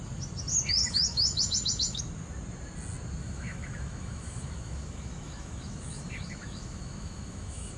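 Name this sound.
bird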